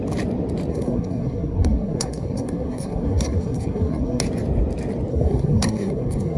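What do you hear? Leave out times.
A small blade scraping debris off a turtle's shell, giving repeated short scratchy clicks over a steady low rumble.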